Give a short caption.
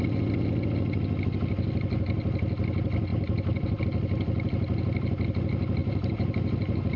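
Motorcycle engine running steadily at low parade speed, heard close up from the bike itself.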